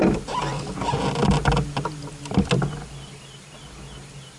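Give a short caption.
A flathead catfish thrashing and splashing in the water beside a fishing kayak as it is landed, with irregular sharp knocks and thuds against the hull.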